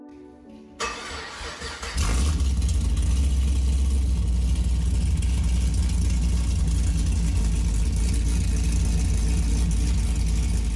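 A car engine cranking, catching about two seconds in, then running loud and steady until it cuts off suddenly.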